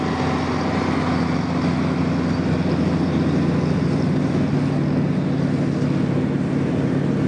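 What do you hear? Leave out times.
John Deere combine harvester running steadily while cutting wheat: a low, even engine drone under a broad mechanical rush from the header and threshing machinery.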